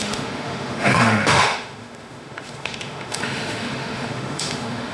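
Plastic sauce sachets being handled, snipped with scissors and torn open: scattered small clicks and rustles, with one louder short rustle about a second in.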